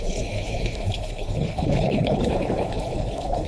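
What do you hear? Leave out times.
Muffled underwater noise of a scuba diver's breathing.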